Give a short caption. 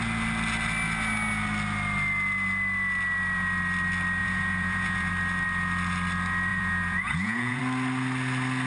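Electric motor and propeller of an E-flite T-34 Mentor RC plane in flight, heard from an onboard camera with wind rushing past.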